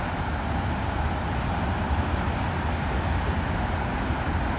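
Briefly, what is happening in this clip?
Boeing 737-800's twin CFM56-7B jet engines at climb power as the airliner pulls away after takeoff: a steady, deep rumble with an even rushing noise over it.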